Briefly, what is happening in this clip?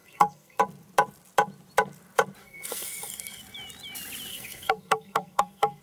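Sharp knocks with a ringing pitch.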